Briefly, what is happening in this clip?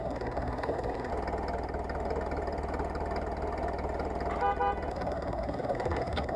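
Off-road 4x4's engine running steadily at low revs, a constant low hum, with a few short knocks later on.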